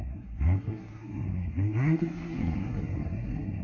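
2020 Toyota Supra's turbocharged 3.0-litre BMW inline-six on its factory exhaust in normal mode, revved twice while standing still, rising and falling in pitch each time, then settling to a steady idle.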